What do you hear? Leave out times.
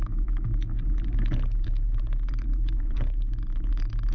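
Mountain bike rolling fast over a rough dirt and gravel track: a constant loud low rumble of tyres and wind on the mounted camera, with a dense rattle of clicks from the bike and loose stones.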